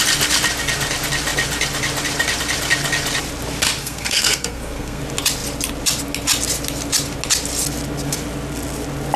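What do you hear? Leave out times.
Liquid pouring and dripping in two longer stretches.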